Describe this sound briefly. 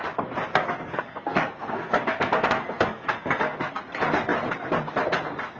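Large hailstones pelting down in a dense, unbroken barrage of thuds and knocks.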